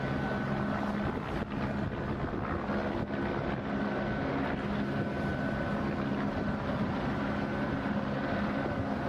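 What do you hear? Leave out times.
Steady engine drone: a low hum with a fainter high whine above it, holding an even level without any sudden sounds.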